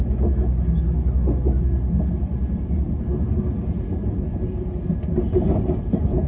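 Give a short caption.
Passenger train in motion heard from inside the carriage: a steady rumble of the wheels on the track with an even hum.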